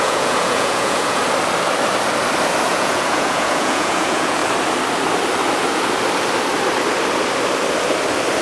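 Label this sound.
weir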